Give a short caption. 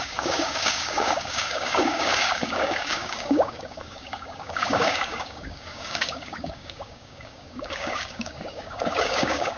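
Shallow water splashing and trickling in irregular bursts as hands work in a muddy stream inlet.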